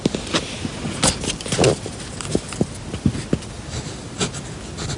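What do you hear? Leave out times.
Mechanical pencil scratching and ticking on sketchbook paper in short strokes.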